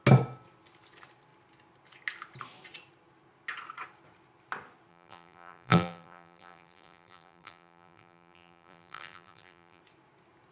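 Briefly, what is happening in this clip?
Eggs being cracked on the rim of a glass mixing bowl: sharp knocks, some in quick pairs, with quieter clicks and rustles of shell between.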